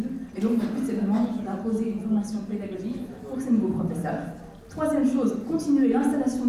Centre, Ottignies-Louvain-la-Neuve, Belgique - Cactus Awakens
Students trade union presents their programm with a view to the future elections.
Ottignies-Louvain-la-Neuve, Belgium, 11 March 2016, ~14:00